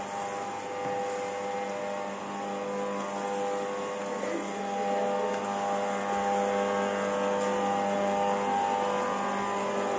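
Steady indoor hum with several held tones that fade in and out, growing a little louder partway through.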